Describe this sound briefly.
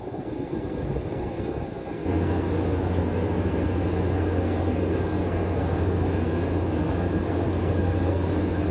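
Ship's engine running with a steady low drone as the vessel moves through the water.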